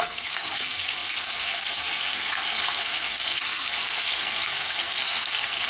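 Raw meatball patties frying in hot oil in a frying pan: a steady sizzling hiss, the patties freshly put in and still raw on top. A couple of short clicks sound right at the start.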